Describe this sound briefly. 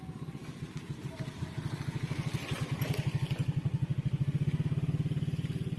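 Motorcycle engine running close by.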